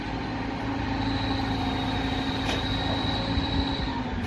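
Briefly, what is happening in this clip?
Caterpillar 428 backhoe loader's diesel engine running steadily as the backhoe digs, with a thin high whine over the drone and a few sharp knocks.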